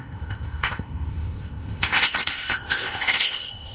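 Metallic clinks and rattles as a hydraulic hose's steel coupler end is handled and knocks against the cultivator's steel frame: a single click about a second in, then a burst of clattering over a second or so, ending in a brief thin ring.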